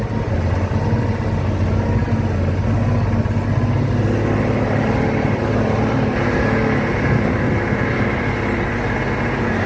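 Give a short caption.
Truck engine running steadily as the truck drives along, with road and cab noise under it.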